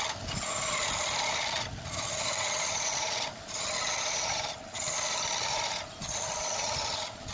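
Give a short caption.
Wood being turned on a lathe.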